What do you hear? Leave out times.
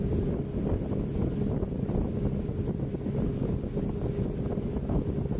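Speedboat engine running steadily at cruising speed, a constant-pitch drone, with wind buffeting the microphone and water rushing past the hull.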